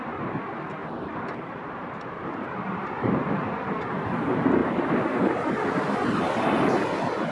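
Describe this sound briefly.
Low, steady rumble of a Union Pacific diesel switch engine hauling a string of cars at low speed, with wind buffeting the microphone.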